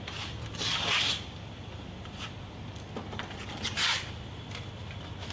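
Steel trowel scraping and smearing wet first-coat screeding paste across a cement-rendered wall: rasping swishes, with two louder strokes about half a second in and about three and a half seconds in, and fainter scrapes between them.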